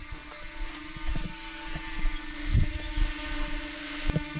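Wind buffeting the microphone, with a steady hum underneath and a couple of faint knocks.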